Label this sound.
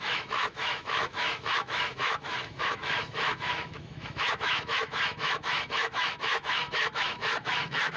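handsaw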